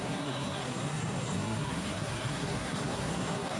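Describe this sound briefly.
Steady outdoor background noise with a low rumble.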